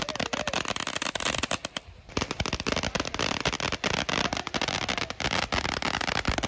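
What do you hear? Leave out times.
Ground fireworks going off.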